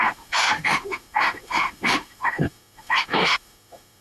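Pen scratching on watercolour paper in short, quick strokes, faint and irregular, a few strokes a second with brief gaps.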